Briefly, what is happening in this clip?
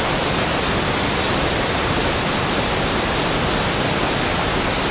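Mountain stream rushing over rocks.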